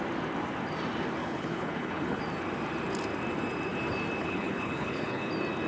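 Electric trams at a station: a steady running hum, joined about two and a half seconds in by a thin high steady whine.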